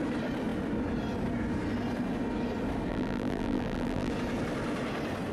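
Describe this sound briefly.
Double-stack intermodal container train's well cars rolling past close by: a loud, steady rumble and clatter of steel wheels on rail.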